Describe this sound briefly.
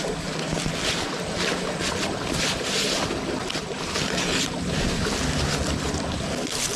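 Water sloshing and splashing, with scattered clicks and knocks.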